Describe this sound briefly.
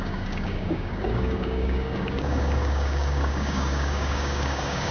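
Small boat's outboard motor running steadily.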